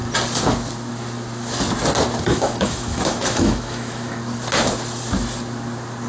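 Rustling and soft thumps of a fabric pop-up cat tunnel being swung while a kitten leaps into it and lands on a wooden floor, with the loudest thump a little before the middle. A steady low hum runs underneath.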